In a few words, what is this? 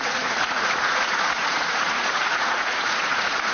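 applause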